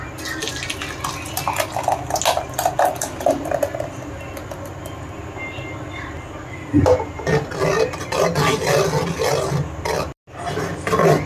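Ground tomato purée being pressed and scraped through a sieve, with scattered clinks and taps of utensil on sieve. One sharper knock comes about six and a half seconds in, and the scraping grows busier in the second half.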